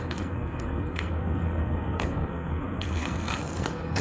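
Electric arc welding on the steel pipe bar of a boom gate: a few sharp clicks, then from about three seconds in a continuous crackle as the arc runs and throws sparks.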